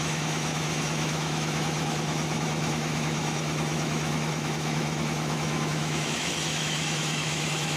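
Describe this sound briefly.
Sawmill machine running steadily, a constant hum with a hiss over it.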